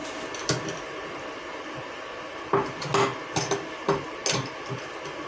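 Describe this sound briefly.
Irregular metallic clicks and taps of a screwdriver working the screws and brackets of a steel sewing-machine stand, with the metal parts knocking together.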